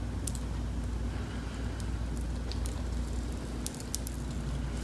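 A thread tap being turned slowly by hand in an aluminium engine case, cutting new threads for a Heli-Coil insert: scattered faint clicks and ticks over a steady low hum.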